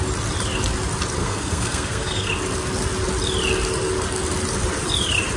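Wind and rumble on a handheld phone while cycling on a paved trail, with a bird's short falling call repeated about every second and a half, and a faint steady hum that fades out near the end.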